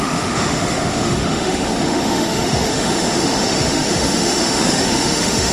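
Propane hand torch burning with a steady hiss, its flame held on spark plug tips. The flame comes on right at the start.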